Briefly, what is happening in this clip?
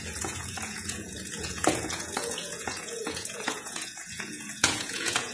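Hot oil sizzling and crackling in a frying pan around chicken pieces as chopped onion is scraped in with a spatula.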